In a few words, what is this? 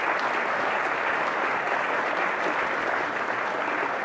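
crowd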